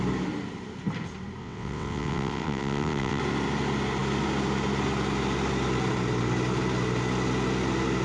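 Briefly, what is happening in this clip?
JCB backhoe loader's diesel engine working under load as the front bucket pushes soil, running steadily.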